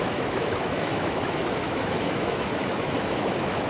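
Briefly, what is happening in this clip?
Shallow rocky stream running and splashing over stones, a steady rush of water.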